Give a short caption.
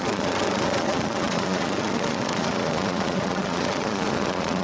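Steady motor noise: an unbroken rushing sound with a constant low hum and a higher steady tone above it, holding at one speed.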